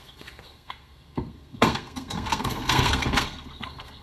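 Kuat Piston Pro X hitch bike rack being pushed into a 2-inch trailer hitch receiver: a thud, then a sharp metal clunk about two seconds in, followed by a second or so of metal scraping and rattling as the bar slides home.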